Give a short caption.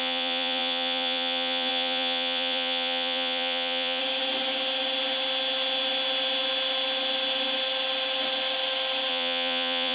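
DeWalt 611 trim router on a LowRider 2 CNC, spinning a 1/8-inch single-flute bit at a low dial setting while it slots HDPE at 5.2 mm depth: a steady whine with the hiss of the bit cutting plastic, unchanging throughout.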